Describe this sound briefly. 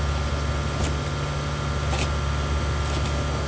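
Steady low mechanical hum with an even hiss over it, unchanging throughout, with a few faint clicks.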